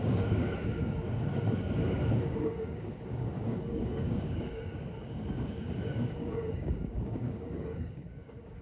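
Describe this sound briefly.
Kintetsu 8A series electric train approaching and passing close by.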